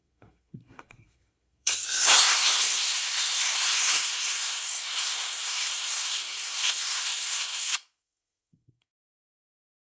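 Compressed-air blow gun hissing as it blows dust out of a bearing seated in its housing: one steady blast of about six seconds that starts and cuts off abruptly. A few light handling clicks come just before it.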